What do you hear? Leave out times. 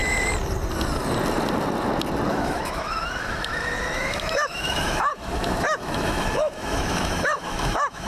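Electric RC car's brushless motor (Team Orion R8 Vortex 1950 kV) whining and rising and falling in pitch with the throttle, over tyre noise on gravel.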